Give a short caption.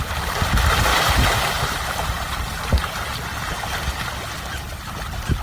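Wind buffeting the microphone in gusts over open water.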